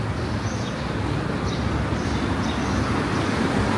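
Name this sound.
road traffic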